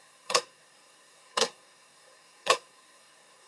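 Drumsticks striking a practice pad in four evenly spaced flams, about one a second: in each, the low stick's quiet grace note lands just ahead of the high stick's accented down stroke.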